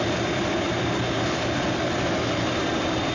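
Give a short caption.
An Amtrak passenger train coming in close past the platform.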